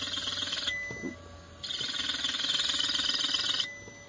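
Cut-open scroll compressor's single-phase motor driven from a variable-frequency drive at 10 hertz, buzzing electrically in two bursts, one ending about a second in and the next running from about two seconds in to near the end. The motor is seized or tight and has something wrong in the motor section.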